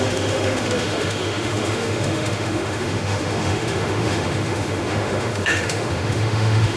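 Spiced oil and masala sizzling steadily in a steel kadai as spoonfuls of white mustard paste go in, with a metal spoon clinking against the pan twice near the end.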